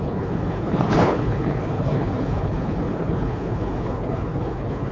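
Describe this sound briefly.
CP 1557, an MLW MX620 diesel locomotive, its ALCO 251 V12 engine idling steadily.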